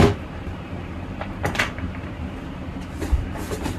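A cardboard box being handled on a table: a sharp knock just after the start, a softer one about a second and a half later, then a few light clicks near the end.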